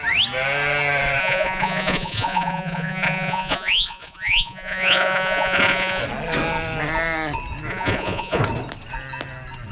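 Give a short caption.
A flock of sheep and goats bleating continually, many overlapping calls with hardly a break.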